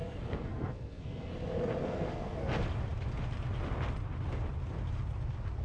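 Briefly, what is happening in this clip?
Heavy wind buffeting on the microphone of a vehicle-mounted action camera as a Toyota FJ Cruiser drives over a rough grass track, with scattered knocks from the bumps.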